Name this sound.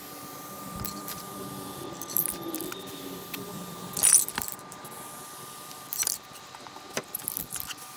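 metal clinking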